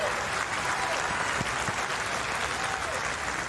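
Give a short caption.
Tennis rally on a hard court.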